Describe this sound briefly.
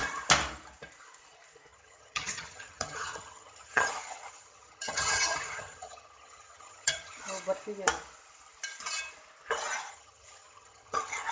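Half-boiled rice tipped into hot jaggery syrup in a metal pot and stirred with a long metal spoon: the spoon scrapes and clinks against the pot in irregular strokes over a light sizzle.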